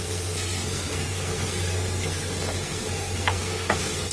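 Chopped vegetables and beans sizzling in a frying pan on a gas hob while a spatula stirs them, with a few sharp knocks of the spatula against the pan near the end. A steady low hum runs underneath.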